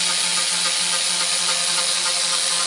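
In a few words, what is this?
angle grinder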